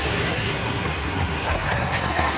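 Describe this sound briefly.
Steady low drone of heavy truck diesel engines.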